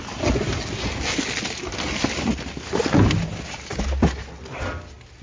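Trash being rummaged through in a dumpster: plastic bags and cardboard boxes rustling and shifting, with two sharp knocks about three and four seconds in.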